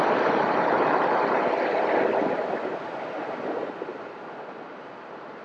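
Road and wind noise inside a moving car: a steady rushing that drops to a quieter level about two and a half to three and a half seconds in.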